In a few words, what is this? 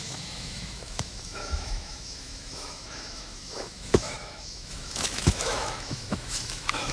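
digging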